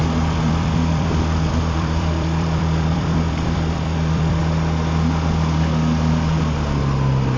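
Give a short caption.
An engine running steadily at an even speed.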